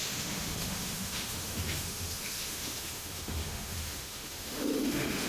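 Heavy sheets of water falling like a downpour, with a low, rumbling swell about four and a half seconds in.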